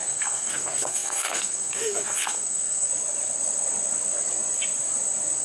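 Steady high-pitched chirring of an evening insect chorus. A few short clicks and knocks sound between about one and two and a half seconds in, the loudest about one and a half seconds in.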